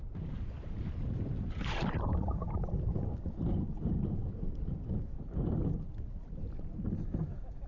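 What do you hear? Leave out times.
Wire crab trap with a GoPro inside dropping into the sea.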